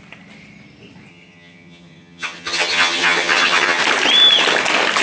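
Applause from a small group of children and adults, starting suddenly after about two seconds of near quiet and keeping on steadily.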